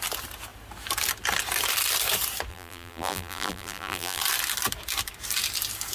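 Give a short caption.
A WeatherTech foil-faced car window sunshade crinkling and crackling as hands press and smooth it into the door's window frame, with irregular clicks and taps throughout.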